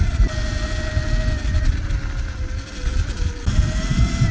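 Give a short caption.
Sur-Ron electric dirt bike's motor whining under way.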